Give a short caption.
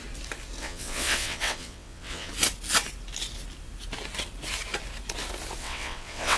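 Cardboard mailer being torn open by hand: irregular short rips and scratchy rustles of card, with a few sharper ones.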